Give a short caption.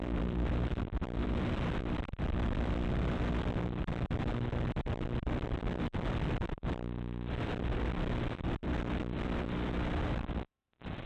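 Electric motors and propellers of an Eachine FPV quadcopter in flight, heard through its onboard video transmitter's audio as a loud, distorted, steady whine with a rough hiss.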